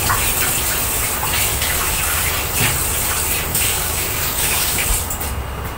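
Kitchen tap running into the sink while something is rinsed under the stream, with a few light knocks; the running water stops near the end.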